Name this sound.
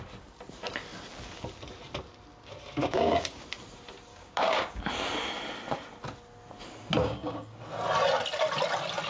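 kitchen faucet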